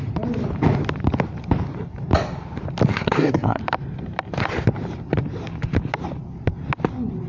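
Indistinct voices in a room, with many scattered sharp clicks and knocks throughout.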